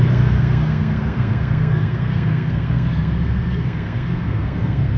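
A steady low rumble in the background, with faint soft clicks of two cats eating from a plate.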